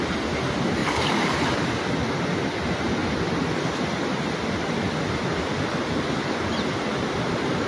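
Steady rush of wind and river water, with a short splash about a second in as a thrown cast net lands on the river surface.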